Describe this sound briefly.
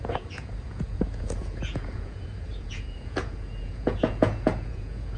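Great barbet rapping its heavy bill against a hard plastic case.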